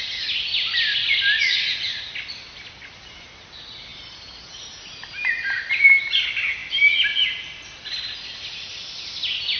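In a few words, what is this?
bird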